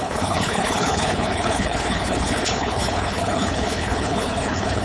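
Large diesel engine idling steadily, a low, even rumble.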